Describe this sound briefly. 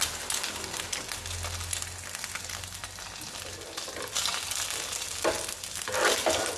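An egg frying in a little oil in a non-stick pan on a gas burner: a steady sizzle with many small crackling pops.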